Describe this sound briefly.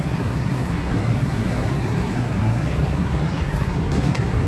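An engine running steadily, a low even drone, with a few faint clicks over it.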